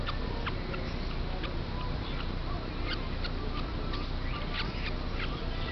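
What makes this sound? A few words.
parrot chick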